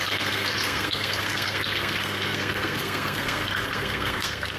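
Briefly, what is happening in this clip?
Two alheira sausages frying in a shallow layer of olive oil in a frying pan: a steady sizzle with scattered small pops and crackles.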